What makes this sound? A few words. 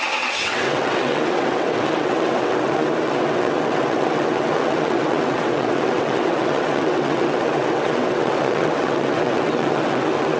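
car engine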